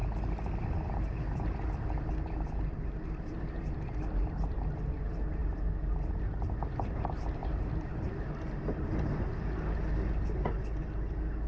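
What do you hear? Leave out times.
A party fishing boat's engine running steadily, a constant low drone with a rushing noise over it and a few faint clicks.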